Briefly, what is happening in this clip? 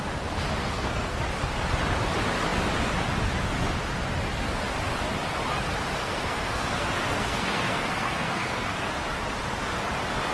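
Ocean surf washing steadily onto the beach, with faint voices of people in the background.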